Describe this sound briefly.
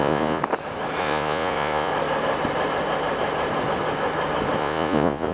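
V/Line diesel multiple-unit train approaching along the track.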